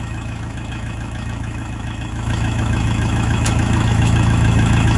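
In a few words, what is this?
car engine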